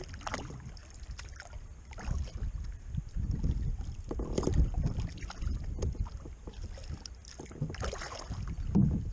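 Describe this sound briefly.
Kayak paddle strokes.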